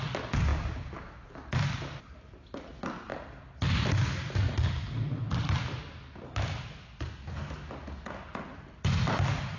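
Volleyballs being hit and bouncing on a hard gym floor: sharp slaps and thuds at irregular intervals, several clustered together, each trailing off in echo.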